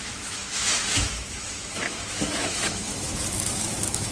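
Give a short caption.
Kitchen handling sounds: plastic packaging crinkling and scattered light clicks and knocks as leftovers are put into a frying pan to warm.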